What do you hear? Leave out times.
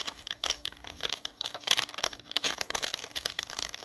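Foil seasoning packet crinkling as it is shaken and squeezed to empty soup-base powder onto dry instant noodles.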